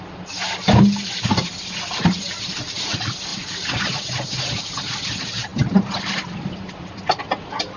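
Kitchen tap running into a stainless steel bowl while raw chicken wings are rinsed by hand, with a few knocks, the loudest about half a second in. The water shuts off about five and a half seconds in, leaving light clinks and handling.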